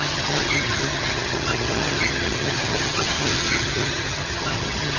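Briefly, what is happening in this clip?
Freight train of steel open-top hopper cars rolling past: a steady low rumble of wheels on rail, with light clicks at a regular beat as the wheels pass over the rail joints.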